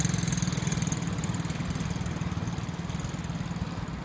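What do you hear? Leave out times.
125 cc petrol engine of a MOTAX ATV A-23 youth quad bike running steadily as it is ridden.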